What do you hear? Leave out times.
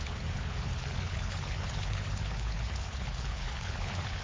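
Heavy rain falling steadily on umbrellas and plastic tarpaulin stall awnings, an even hiss with a low rumble underneath.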